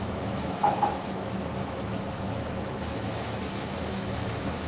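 Steady mechanical hum and hiss. About a second in, two quick metallic clinks of a spatula knocking against a steel cooking pan.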